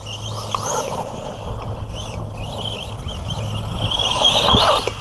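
Arrma Big Rock RC monster truck running over a dirt yard track and taking a ramp jump, with a few knocks and one sharp thump about four and a half seconds in, the loudest sound. Birds chirp throughout.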